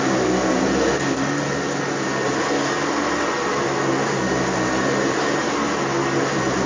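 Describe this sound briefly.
Sanitaire SC899 wide-track commercial upright vacuum running steadily with a constant motor whine, being pushed back and forth as it sucks up shredded paper.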